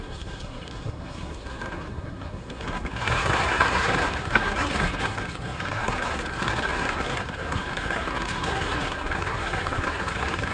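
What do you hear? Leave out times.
Small sailboat moving under power: wind on the microphone and water washing past the hull.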